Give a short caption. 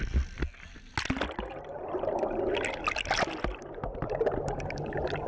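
Knocks and thumps on the GoPro as it is handled, after a steady low hum.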